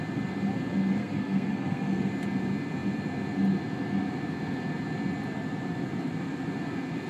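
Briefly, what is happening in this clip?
Cabin noise of a McDonnell Douglas MD-82 taxiing.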